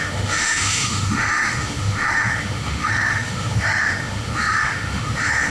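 A bird calling over and over in short, faint calls, a little more than one call a second, with a brief hiss about half a second in.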